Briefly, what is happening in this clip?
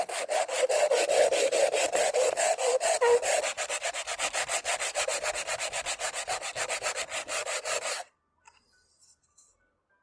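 Coconut shell being sanded by hand.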